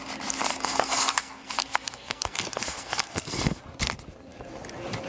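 Handling noise on a handheld camera's microphone as it is moved and covered: rustling, crackling and clicks, with a heavy thump about three and a half seconds in.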